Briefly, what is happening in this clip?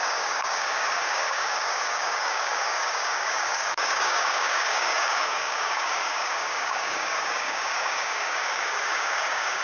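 Mountain river water rushing over rocks and riffles, a steady hiss of flowing current.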